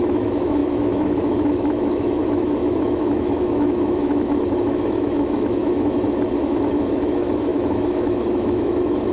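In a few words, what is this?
metal lathe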